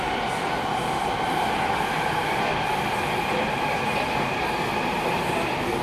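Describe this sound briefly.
Kawasaki Nippon Sharyo C751B metro train running through a tunnel, heard from inside the carriage: a steady rumble of wheels on rail with a steady whine over it.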